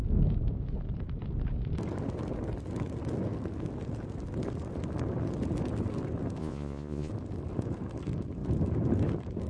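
Fire burning with a low rumble and many small crackles and pops.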